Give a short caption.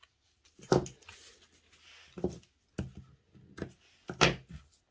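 Large scissors snipping loose threads from the edge of a journal, with several sharp knocks and clacks of the scissors and journal against the table.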